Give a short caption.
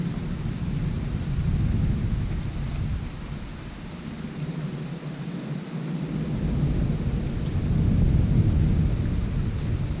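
Thunder rolling in two long rumbles.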